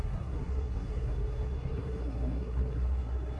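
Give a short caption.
Aprilia SR scooter running at low speed, a steady low rumble.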